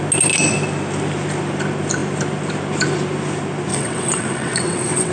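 A quick cluster of light glass clinks about half a second in, a glass dropper knocking against the glassware of the reagent bottle or test tube, followed by scattered faint ticks of handling, over a low steady room hum.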